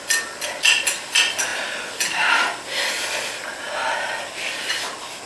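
Chopsticks clicking against bowls, several sharp clicks in the first second and a half, with softer sounds of noodles being slurped between them.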